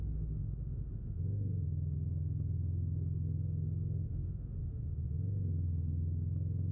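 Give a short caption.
Yamaha MT-07's 689 cc parallel-twin engine running through city streets, its note rising on the throttle and dropping off it several times as the bike accelerates, shifts and slows.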